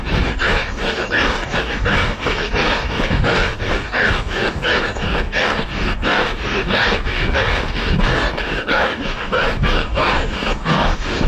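A runner's footfalls at a steady fast pace, about three strides a second, with heavy panting breaths.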